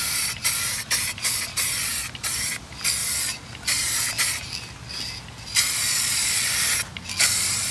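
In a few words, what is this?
spray paint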